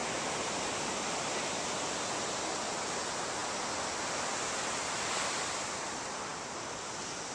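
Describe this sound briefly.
Ocean surf breaking and washing up a sandy beach.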